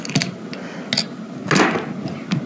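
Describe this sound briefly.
Handling noise from a phone being moved and set up: irregular light taps and clicks.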